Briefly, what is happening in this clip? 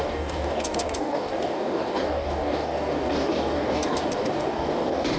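Train rumbling along as heard from inside a railway compartment: a steady low rumble with a light clatter of wheels over the rails.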